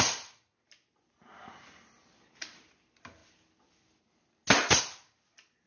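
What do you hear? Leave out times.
Nail gun firing two nails in quick succession.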